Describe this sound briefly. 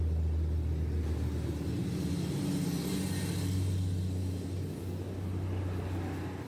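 SRT diesel railcar train passing close alongside on the next track.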